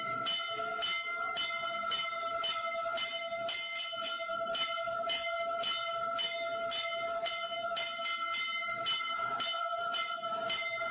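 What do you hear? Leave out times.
Hindu temple bells ringing during aarti, struck rapidly and continuously over a steady ringing tone.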